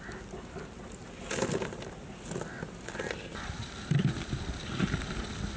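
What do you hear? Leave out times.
Glowing charcoal tipped from a metal scoop onto a metal pot lid, heaped on top for dum cooking.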